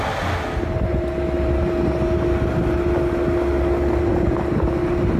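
Bobcat 773 skid-steer loader's diesel engine running, with a low rumble and a steady whine on top.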